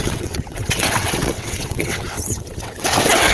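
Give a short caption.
Water splashing and sloshing as a man hauls himself onto an inflatable paddle board from the shallows.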